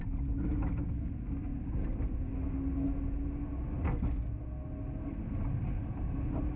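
Streetcar rolling on its rails: a steady rumble with a wavering drone, and scattered clacks of the wheels over the track, the sharpest about halfway through.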